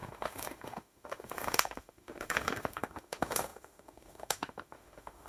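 A bag rustling and crinkling as it is handled and put aside, on and off in uneven spells.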